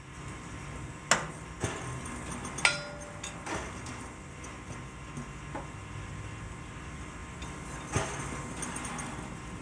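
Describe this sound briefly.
Hammer tapping the metal parts of a steam locomotive's running gear in a pre-departure inspection: about nine sharp taps at irregular intervals, a few ringing briefly. The driver is listening to the ring of each tap for loose nuts or hairline cracks.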